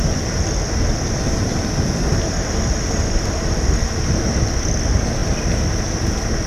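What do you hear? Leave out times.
Wind buffeting the microphone of a camera on a moving bicycle: a dense, uneven low rumble, with a steady high hiss above it.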